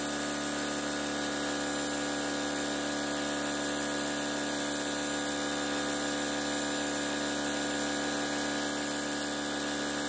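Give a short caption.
Ryobi electric pressure washer running steadily, its motor and pump giving a constant hum of several steady tones, with the hiss of the high-pressure jet spraying water onto the wet concrete.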